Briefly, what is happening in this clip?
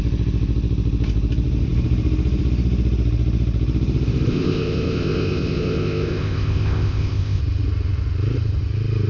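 Motorcycle engine running, loud and steady, with its note changing a few times.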